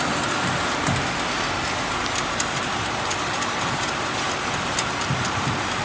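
Aerosol can leak-testing line running: a steady machine hiss and hum, with irregular sharp clicks as cans and conveyor parts knock together.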